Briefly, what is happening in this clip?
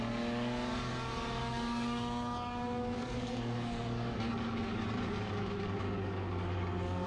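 Race car engine heard from inside the caged cockpit on track, its revs repeatedly climbing and falling through gear changes and braking.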